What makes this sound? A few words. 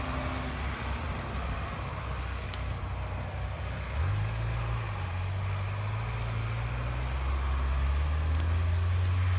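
truck engine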